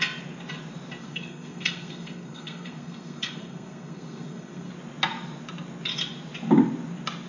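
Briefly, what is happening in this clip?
Lug nuts being run onto the wheel studs by hand and snugged with a hand tool: scattered metallic clicks and clinks.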